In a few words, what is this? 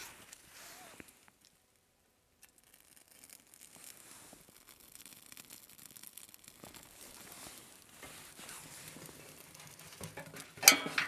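plastic film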